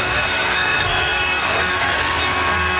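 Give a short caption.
Haukod cordless handheld car vacuum cleaner running steadily, its motor giving a constant whir with a steady hum.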